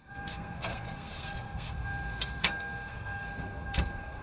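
Small DeWalt cordless impact gun running on a drive shaft flange bolt: a steady motor whine over a low rattle, starting just after the beginning and holding, with two sharp clicks about two and a half and four seconds in.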